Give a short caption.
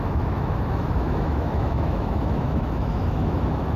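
Road traffic: a steady wash of vehicle noise, with several vehicles passing and their engine hum swelling and fading, louder in the first two-thirds.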